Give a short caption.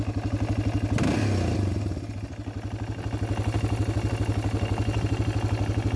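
1991 Yamaha TT600's air-cooled single-cylinder engine idling with a ticking, rattling noise. The noise comes from a loose locking nut on the balance shaft.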